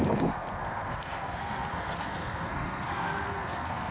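A hand digger working the soil of a dug hole, with a few light knocks and scrapes over steady outdoor noise. A loud low rumble on the microphone fills the first half second.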